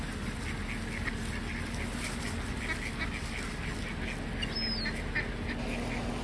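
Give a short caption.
Mallard ducks quacking in repeated bouts of quick calls, over a steady low hum and background noise.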